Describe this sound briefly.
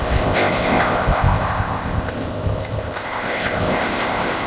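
Small waves washing up onto a pebble beach and drawing back, in two slow surges, with wind rumbling on the microphone.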